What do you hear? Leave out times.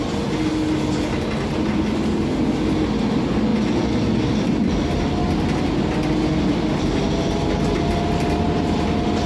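Mercedes-Benz OC500LE bus heard from inside the cabin while driving.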